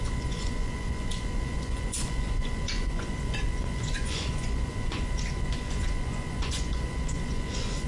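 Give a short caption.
Cooked whole shrimp being peeled by hand and chewed, with scattered crisp crackles and clicks as the shells break. A steady thin high tone and a low hum run underneath.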